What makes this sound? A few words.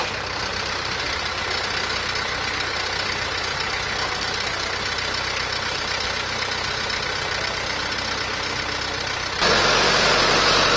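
tractor engine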